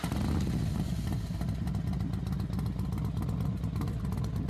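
Motorcycle engine running loud at steady revs, with a fast, even pulse, used as the sound of a logo intro.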